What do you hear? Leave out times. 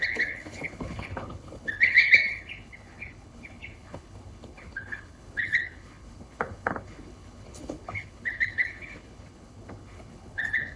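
Ducklings peeping.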